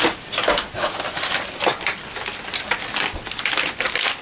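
Packaging rustling and crinkling in quick, irregular crackles as items are handled out of a box, with one sharper crackle near the end.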